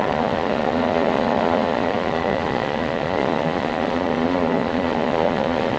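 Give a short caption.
A JR East 701 series (5500 subseries) electric train running between stations, heard from inside the car: a steady rumble of wheels on rail and track joints, with the whine of its GTO-inverter traction motors. A few of the whine tones slowly rise in pitch.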